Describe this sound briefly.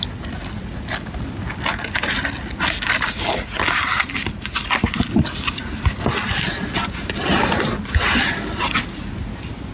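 Stiff cardstock, lined with tissue paper, being folded along its score lines and pressed flat by hand: irregular paper rustles, crackles and sliding scrapes.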